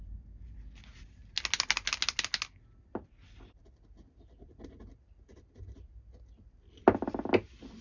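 A hand tool scraping grime off a Shimano Deore LX rear derailleur: two short bursts of rapid scratchy clicking, about one and a half seconds in and again near the end, with a single tick between.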